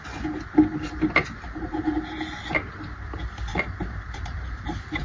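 A handful of faint clicks and light knocks as the record player's platter and rubber mat are gripped and lifted off the spindle, the clearest about half a second in and just before the end.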